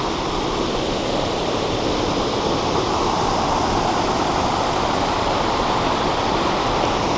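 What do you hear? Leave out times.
Waterfall.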